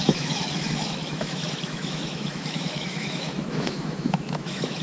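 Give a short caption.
Gentle water trickling and lapping at the boat, with a few light clicks scattered through.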